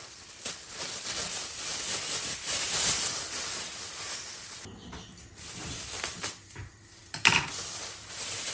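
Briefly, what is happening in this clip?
Dry, granular tarhana poured from a plastic bag into a plastic storage container: a steady rustling hiss of grains sliding and pattering, with the bag crinkling and a few short breaks.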